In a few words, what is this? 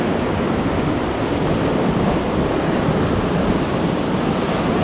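river water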